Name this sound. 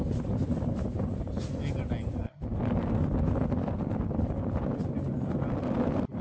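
vehicle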